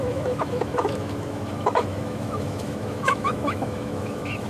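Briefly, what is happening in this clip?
Young chickens, about eleven weeks old, clucking in short, sharp notes.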